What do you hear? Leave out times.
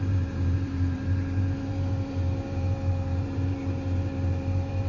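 Cat CW34 pneumatic-tyred roller heard from inside its cab, its diesel engine and drive running steadily with a low, pulsing hum and a steady whine.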